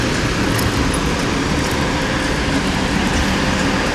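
Steady city-street traffic noise from passing vehicles, heaviest in the low end.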